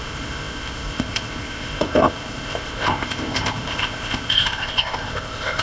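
Small metal parts being handled and refitted by hand on a motorcycle's engine side: faint at first, then scattered light metallic clicks and taps from about one and a half seconds in, a few with a brief ring.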